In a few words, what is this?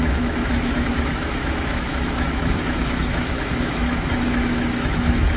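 vehicle engine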